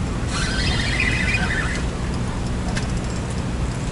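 A spinning reel being cranked in one short burst of faint, rattling whirring, winding in line on a rod bent under a heavy snag.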